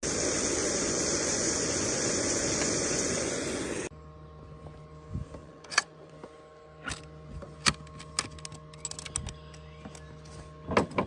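A loud steady hiss lasts about four seconds and cuts off. Then come a series of sharp clicks and knocks as the stainless steel latches of an Engel cooler are flipped open, the lid is lifted and things inside are handled.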